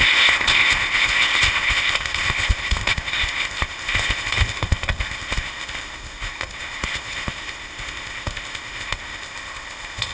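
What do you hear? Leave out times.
Wind buffeting a bicycle-mounted microphone at speed, a rough rumble mixed with the road noise of a dump truck just ahead.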